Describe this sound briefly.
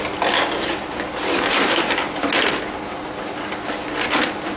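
Thin PVC ceiling tile crackling and clicking as it is flexed and handled into a suspended ceiling grid and pressed into place.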